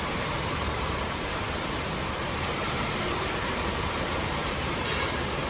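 Coach bus engines running steadily with a low rumble as a bus creeps forward across the yard.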